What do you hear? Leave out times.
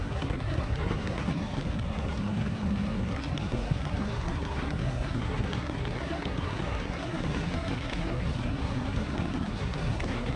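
Wind buffeting the microphone of a moving bicycle.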